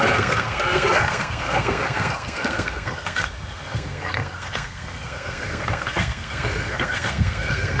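Hand-cranked aluminium meat grinder being turned, grinding and scraping with irregular clicks and squelches as sugar-coated gummy candy is forced through its cutting plate.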